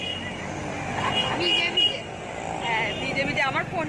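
Road traffic running along a wet street, with people talking over it.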